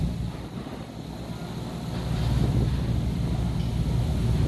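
Wind rumbling on the microphone over the low drone of a boat under way, getting louder a little over two seconds in.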